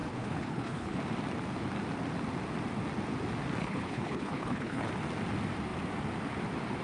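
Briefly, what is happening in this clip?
Heavy double-overhead surf breaking and washing up the shore: a steady, unbroken wash of crashing water, heaviest in the low end.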